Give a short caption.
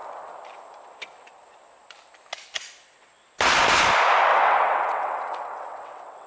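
Pistol fire in four bursts.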